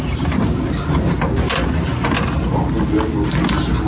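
Fingers prodding and lifting a dehydrated zucchini slice on a dehydrator sheet: a few short, sharp clicks and light handling noises, the strongest about half a second in, over a steady low hum. The slice is still soft and chewy, not crisp.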